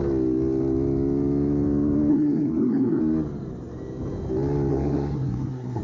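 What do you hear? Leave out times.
Honda XR100's air-cooled single-cylinder four-stroke engine heard from on board while lapping a dirt flat track, revving up along the straights and dropping off several times as the throttle is rolled off into the corners.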